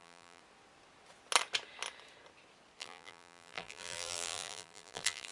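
A craft knife drawing along a metal ruler through chipboard: one scraping stroke of about a second, about two-thirds of the way through. A few sharp clicks come before and after it.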